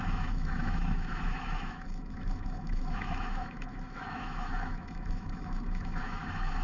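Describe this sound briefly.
Fat bike riding fast down a snow-covered road, heard from a camera on the handlebars: a steady rumble of wind and tyre vibration.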